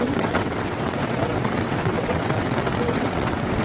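Rain falling in a steady, even hiss.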